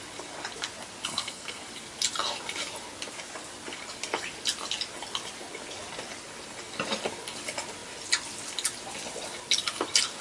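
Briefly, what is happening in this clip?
Close-up wet chewing and lip-smacking of a man eating stewed beef and rice by hand: many irregular soft smacks and clicks.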